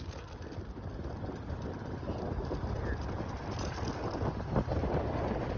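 Wind rumbling on the microphone over the running of a small motorbike engine, with a muffled voice.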